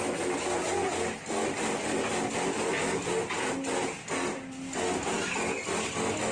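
Electric backpack sprayer's pump running with a steady rasping chatter while disinfectant is sprayed from the wand.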